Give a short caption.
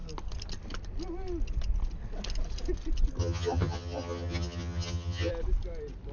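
Plastic tackle box handled and clicked open.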